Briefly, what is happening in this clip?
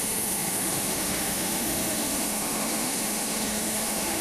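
Compressed-air spray gun hissing steadily as it sprays cement mix fed by an IMER Koine 35 pump-mixer, with a steady machine hum underneath.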